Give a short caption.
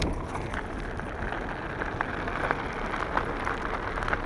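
Wind buffeting the microphone with a low rumble while riding a Blokart land yacht across a dry lakebed.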